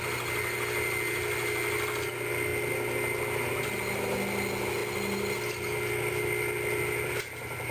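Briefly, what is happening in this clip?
Vertical milling machine running steadily with a constant whine.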